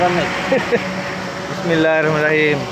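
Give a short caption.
People talking over a jeep's engine running steadily at idle.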